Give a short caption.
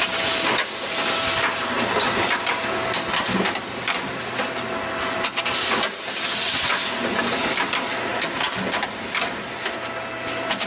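Sigma automatic feed drill, drive and rivet machine cycling along a wooden board.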